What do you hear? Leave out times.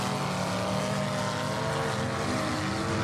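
Off-road truck engines, a Ford Bronco's among them, revving hard. The pitch climbs and drops again and again.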